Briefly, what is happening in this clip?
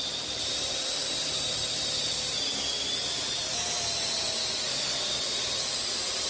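Parrot quadcopter drone's geared electric motors and propellers whining in flight, with several high pitches wavering up and down together as the throttle changes; the motors are fitted with new high-speed gears.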